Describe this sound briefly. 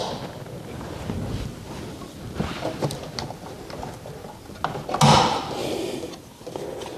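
Pliers working a spring hose clamp on a heater core hose.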